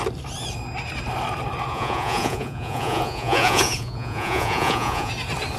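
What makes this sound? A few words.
RC crawler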